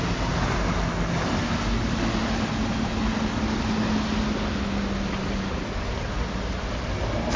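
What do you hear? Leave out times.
Motor engine noise: a steady drone whose low pitch shifts up and down.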